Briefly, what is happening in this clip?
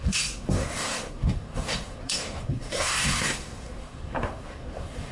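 Red silicone spatula stirring and scraping a thick, crumbly gur papdi mixture of wheat flour, ghee and jaggery around a nonstick kadai in repeated short strokes. A few sharper knocks of the spatula against the pan come through.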